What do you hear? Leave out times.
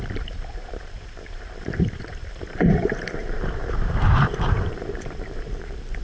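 Underwater sound picked up through a camera housing: a dense crackle of clicks over a rushing water noise.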